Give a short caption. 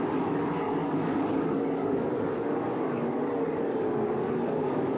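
A field of winged 305 sprint cars racing on a dirt oval, their 305-cubic-inch V8 engines running together as one steady, loud drone.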